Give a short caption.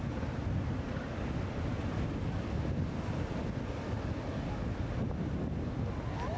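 Ocean surf breaking and washing up a sandy beach, with heavy wind rumble on the microphone.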